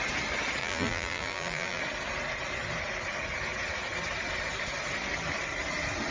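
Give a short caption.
Pressure washer running steadily while its foam cannon sprays, a continuous hissing spray over the machine's running hum.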